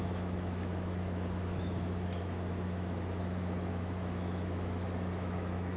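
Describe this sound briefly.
An engine running steadily, a constant low drone that does not change in pitch or level.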